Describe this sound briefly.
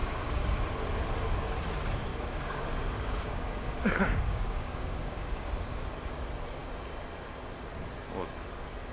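Steady rumble of motor vehicles.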